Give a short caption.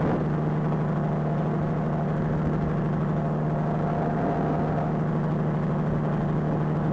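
Rotax 503 two-cylinder two-stroke engine of a Sabre ultralight trike running steadily at low power while the trike taxis.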